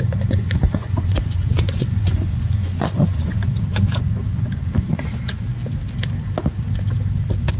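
Hands fumbling close to the microphone: irregular small clicks, taps and rubbing from fingers working car wiring and a small red plastic connector, over a steady low hum.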